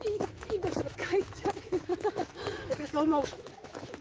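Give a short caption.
Thin jump ropes slapping a clay court and shoes landing, making many quick, rhythmic ticks.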